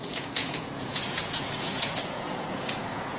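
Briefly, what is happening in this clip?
Masking tape being peeled off around the edges of wall switch plates after painting: a run of short, irregular crackles and tearing sounds.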